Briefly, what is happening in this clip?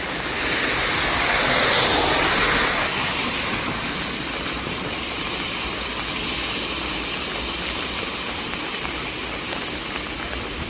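Steady hiss of rain, with a vehicle passing on the wet road.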